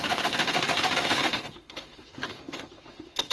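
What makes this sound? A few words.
sewing machine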